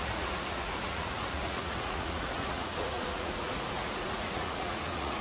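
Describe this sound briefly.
Steady, even rush of running water, with a few faint short tones in the background.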